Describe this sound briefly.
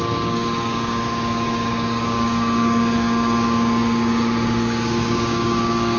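Hydraulic power unit of a scrap car baler running idle: the electric motor and hydraulic pump make a steady hum with a whine of several held tones, with no pressing stroke.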